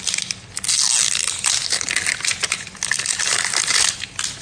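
Plastic shrink-wrap crinkling and crackling as it is peeled off a Mini Brands capsule ball, a dense run of crackles that stops about four seconds in.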